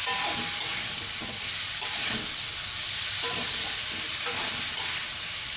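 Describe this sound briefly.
Vegetables sizzling in hot oil in a metal wok, stirred and turned with a metal spatula that scrapes and clinks against the pan again and again.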